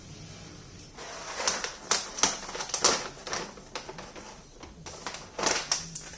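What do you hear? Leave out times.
Clicks and knocks of coffee gear being handled.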